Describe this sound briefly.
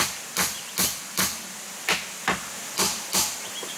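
Hand hammering on the bamboo roof frame.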